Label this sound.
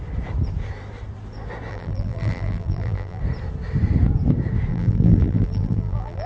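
wind noise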